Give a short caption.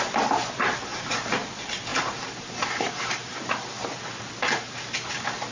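Pages of a paper mini catalog being turned and flipped by hand: intermittent soft rustles and page flaps.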